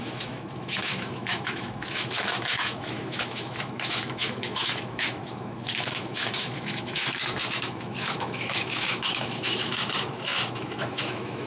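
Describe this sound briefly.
Small clear plastic bag of drive screws crinkling and rustling as it is opened and handled, with scattered small clicks and taps of handling throughout.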